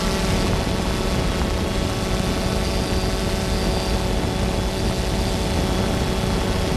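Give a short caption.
Camera drone's electric motors and propellers running steadily close to the microphone: a dense, even whine made of several steady tones over a low hum.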